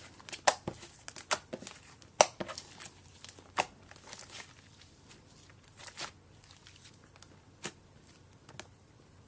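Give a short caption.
Fluffy slime being squeezed, poked and pressed by hand, giving irregular sharp pops and crackles in clusters with short quiet gaps.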